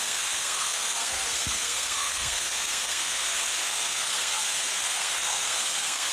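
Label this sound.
waterfall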